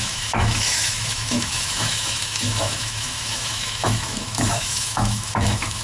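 Scrambled eggs with spinach sizzling in a frying pan while a wooden spoon stirs and scrapes them, with a steady hiss and scattered knocks of the spoon against the pan, the loudest about half a second in.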